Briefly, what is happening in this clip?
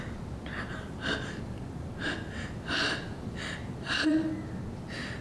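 A woman crying: well over a dozen short, uneven sobbing breaths, two of them with a brief catch in her voice.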